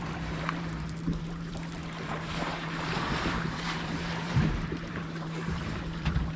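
Wind buffeting the microphone and water slopping around a small fishing boat at sea, over a steady low hum, with a few soft knocks.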